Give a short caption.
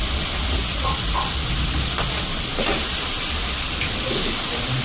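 Chopped tomatoes sizzling in oil in a two-handled metal kadai while a metal spatula stirs and scrapes them.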